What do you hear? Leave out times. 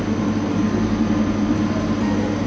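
Coffee shop background noise: a steady low hum under a general room haze.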